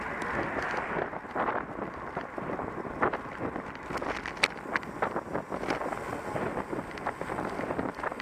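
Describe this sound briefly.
Wind buffeting a bike-mounted action camera's microphone during a group road ride, over the hiss of road-bike tyres on asphalt.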